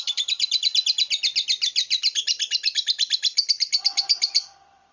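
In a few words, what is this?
lovebird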